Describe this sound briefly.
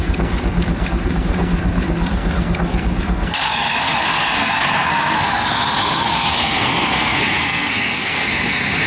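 1916 Case 80 HP steam traction engine running under belt to a fan, its exhaust chuffing fast and evenly over a steady hum.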